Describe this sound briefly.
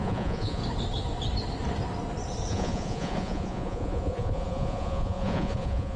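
Electric go-kart driven hard: a steady motor whine that rises and falls in pitch with speed over the rumble of hard tyres on a concrete floor.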